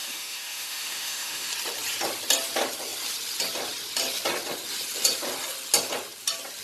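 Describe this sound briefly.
Mint leaves, onions, garlic and ginger sizzling in hot oil in a steel kadai while a metal spatula stirs them, with frequent sharp clicks and scrapes of the spatula against the pan.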